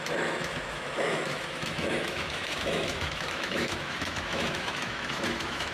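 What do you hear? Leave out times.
Lionel O gauge model train rolling along tubular track.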